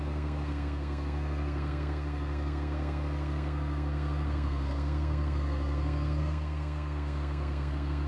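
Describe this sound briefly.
A tractor's diesel engine running steadily while driving a vertical feed mixer that is unloading feed, a constant drone whose pitch lifts slightly a few times.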